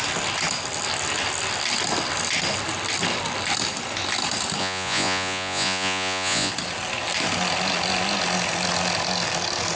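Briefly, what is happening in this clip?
Bicycle drivetrain turned by hand in a workstand: the chain runs over the cassette and rear derailleur as the rear wheel spins.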